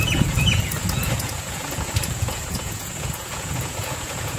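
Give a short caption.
Outdoor ambience during a light monsoon rain that is almost stopping.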